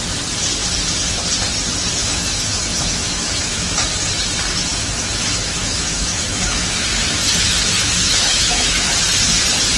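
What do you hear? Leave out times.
Vegetables frying in a pan, a steady sizzle, with a few light clicks of a spatula against the pan.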